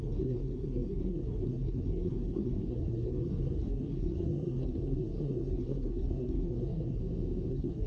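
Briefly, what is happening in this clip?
Steady, unchanging drone of a Fokker 70 jet in flight, heard inside the cabin right beside its rear-mounted Rolls-Royce Tay turbofan. It is a deep engine and airflow noise, with faint steady whines above it.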